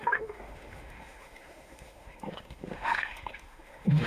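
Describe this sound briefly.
Scuba diver breathing through a regulator underwater.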